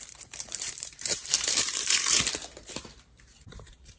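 Clear plastic shrink-wrap being torn and crinkled off a deck of cards. It crackles for about three seconds, then dies down to a few faint rustles.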